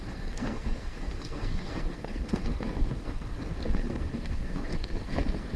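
Mountain bike rolling over a rocky dirt trail: tyres crunching on loose stones and the bike rattling, with many small clicks, under steady wind noise on the microphone.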